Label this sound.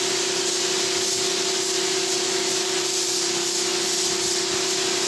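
spray gun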